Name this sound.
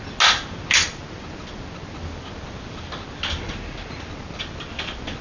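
clicks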